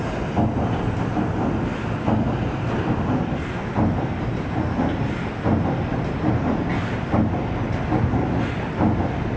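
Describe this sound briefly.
PS Waverley's port paddle wheel turning at speed inside its paddle box, the floats beating and churning the water in a loud, steady rush with a regular pulsing beat.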